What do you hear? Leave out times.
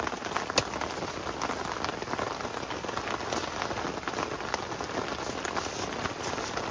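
Heavy rain falling steadily on a tent, heard from inside the tent.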